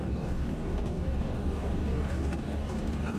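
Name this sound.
bus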